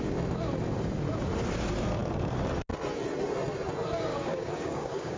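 Riding noise recorded on a moving motorbike: wind rushing over the microphone with the engine running underneath. It starts after a brief silence and cuts out for an instant a little past two and a half seconds in.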